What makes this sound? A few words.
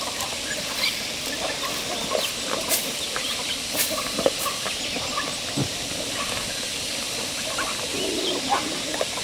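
rooster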